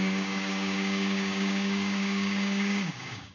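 A 500-watt countertop blender motor running steadily, blending a frozen-fruit smoothie in a glass jug. It is switched off about three seconds in and winds down to a stop.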